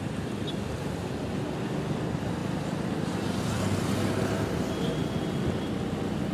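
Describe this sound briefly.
Steady wind rumble on the microphone of a moving motorbike, mixed with road and traffic noise.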